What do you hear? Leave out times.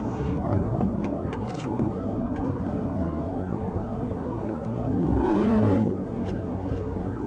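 Cabin noise of a state patrol cruiser in a high-speed pursuit: a steady rush of road and wind noise.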